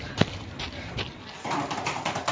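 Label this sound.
wind, keyboard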